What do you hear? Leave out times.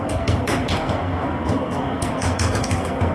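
Fingers pressing and spreading raw lahmacun topping (a wet minced-meat mixture) over thin dough on a countertop, making faint, irregular light clicks and taps.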